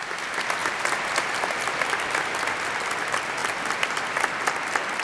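Audience applauding: many hands clapping in a dense, steady round that starts at once and holds.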